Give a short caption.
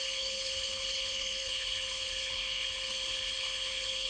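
Abrasive blast gun firing slag grit in a blast cabinet: a steady hiss of air and grit against the rusty steel of a hammer head, over a constant hum and a steady mid-pitched tone.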